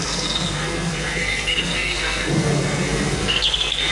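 Outdoor ambience: birds chirping over a steady low rumble and hiss, with a brighter run of chirps near the end.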